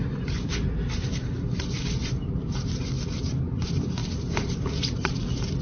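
Stack of baseball trading cards being sorted by hand: faint, irregular slides and flicks as card edges rub past one another.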